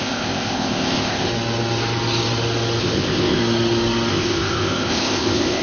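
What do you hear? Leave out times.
Hydraulic scrap-metal baler's power unit, electric motor and hydraulic pump, running with a steady humming drone.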